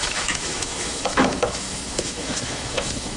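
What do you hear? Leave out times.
Scattered light clinks and taps of plates and cutlery being handled at a kitchen table, about eight in all.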